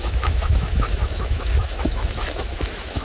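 Horse walking along a brushy trail, its hooves making scattered soft thuds, over a steady low rumble.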